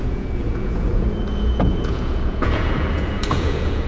Marienkirche, Berlin, Germany - nave
slow walk with few stops through the church